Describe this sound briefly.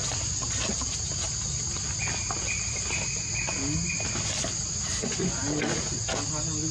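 Steady high-pitched drone of insects.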